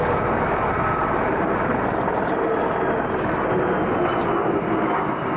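F-35 Lightning II fighter jets in flight, their jet engines giving a steady roar, with a faint high whine that slowly falls in pitch in the second half.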